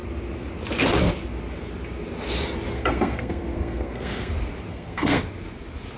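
Refrigerator door being opened and shut: two loud knocks about four seconds apart, with lighter clicks of a can and containers being handled in between.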